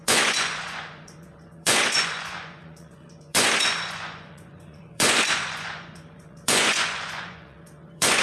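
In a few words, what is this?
rifle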